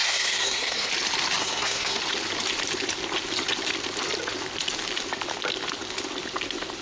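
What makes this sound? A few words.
frying pan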